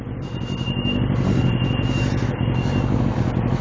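Bicycle brakes squealing: a thin, high, steady squeal lasting about two and a half seconds, over steady road and wind noise on a wet road. The squeal comes from the brake pads, which the rider means to replace.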